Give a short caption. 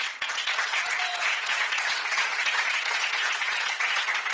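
Audience applauding.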